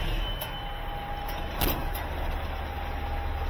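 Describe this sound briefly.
Diesel semi-truck engine idling just after being started.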